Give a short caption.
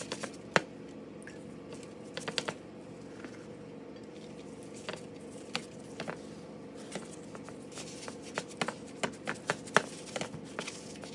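Disposable-gloved hands pressing dough into crumbly streusel topping.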